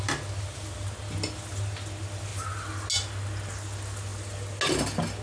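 Bottle gourd curry sizzling gently in a nonstick kadai over a low steady hum, with a few sharp clinks of metal and glass. A louder clatter near the end comes as a glass lid is set on the pan.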